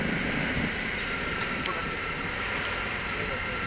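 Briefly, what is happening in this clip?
Steady city traffic hum along an urban river walkway.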